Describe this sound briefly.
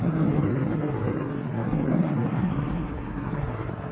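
Distant jet airliner's engines making a low rumbling roar as it rolls down the runway.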